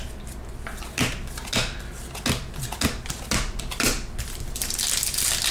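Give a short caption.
Foil trading-card pack wrappers being torn open and crinkled in the hands, with cards being handled: a run of sharp crackles and clicks.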